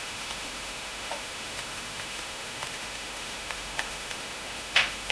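Spiced potato filling frying in oil in a kadhai: a steady sizzling hiss with scattered small crackles. Two sharper clicks about five seconds in.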